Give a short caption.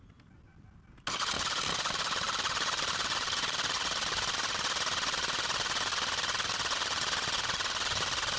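Chevy Aveo's four-cylinder engine, its crankcase filled with water instead of oil, cranked by the starter.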